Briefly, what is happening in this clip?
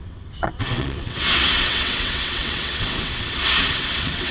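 Aerial fireworks going off in a continuous barrage.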